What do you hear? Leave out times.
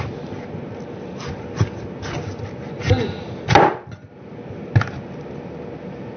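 Large kitchen knife cutting through raw pumpkin.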